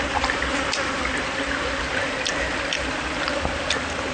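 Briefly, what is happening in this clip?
A stream flowing steadily, with irregular sharp clicks of wooden chopsticks against a skillet as someone picks at and eats the food.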